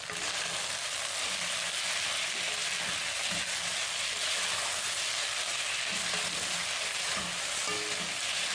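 Beef and sliced red onions frying in oil in a pot, sizzling steadily while a wooden spoon stirs them through.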